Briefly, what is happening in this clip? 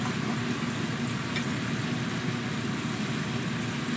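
Steady kitchen hum and rush of a range hood fan and a gas burner under a wok of bottle gourd simmering in water, with a few light clicks of utensils on the counter.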